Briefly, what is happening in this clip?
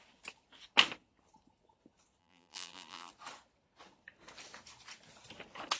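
Dry firewood being gathered from a pile of dead sticks.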